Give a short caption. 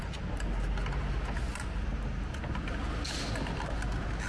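Scattered light clicks and rubbing of a wiring harness being pushed up through a plastic fuse box from underneath, over a steady low hum.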